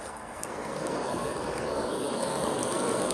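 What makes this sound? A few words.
blowtorch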